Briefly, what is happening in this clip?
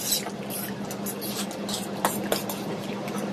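Two people eating noodles at close range: wet slurps of noodles and chewing, with steel forks clinking and scraping on steel plates in short, irregular bursts.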